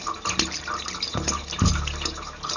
Sound effects > Natural elements and explosions
pluie tuyau Gouttière 2 Villy
Water flowing at the output of a pipe, close up recording, water drops hit the zinc, birds sing in the background.
flow, drizzle, ecoulement, drops, zinc, birds, pipe, pluie, gutter, rain, dripping, gouttiere, water, drain-pipe, field-recording, downspout, crachin